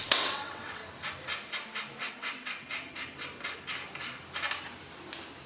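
Rapid light metallic clicking, about five clicks a second for some four seconds, from the front drum brake's adjuster being worked by hand as the brake is taken apart. A sharper click opens it and another comes near the end.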